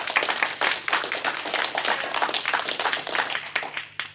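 A small audience applauding: many hands clapping densely, dying away about four seconds in.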